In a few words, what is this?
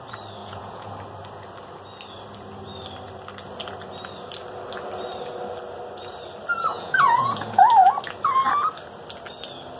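puppy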